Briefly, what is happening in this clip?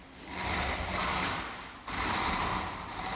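Machinery running: a steady low hum under uneven swells of rushing noise.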